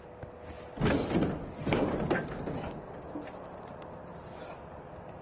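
Rear door of a semi trailer being pulled open: a loud rattling, scraping clatter lasting about two seconds, starting about a second in, over a steady background hum.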